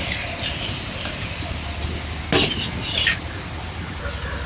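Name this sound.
bamboo tube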